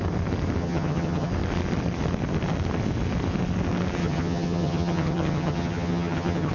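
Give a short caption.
A drone's motors and propellers humming steadily, recorded by the camera riding on it, with their pitch shifting a little now and then as it flies, under constant wind rush on the microphone.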